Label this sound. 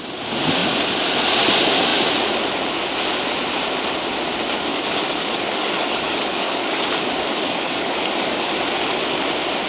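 firework fountain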